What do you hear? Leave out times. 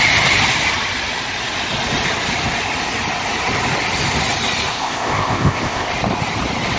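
N700A Shinkansen train running past and away along the track.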